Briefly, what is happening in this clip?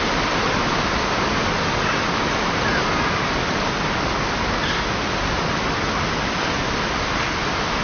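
Steady rain falling on tree leaves, an even hiss.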